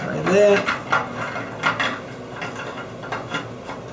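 Light metal clicks and knocks as a stainless end-cap fitting is handled and turned by hand on a shower-door support bar. A short rising pitched sound comes about half a second in.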